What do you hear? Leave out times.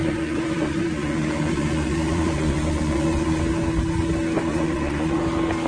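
Motorboat engine running at a steady cruising speed, a loud even drone over a low rumble of hull and water.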